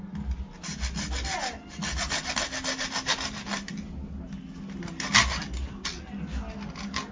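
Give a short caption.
Hand hacksaw cutting through PVC pipe.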